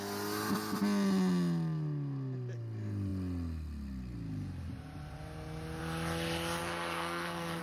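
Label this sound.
car engine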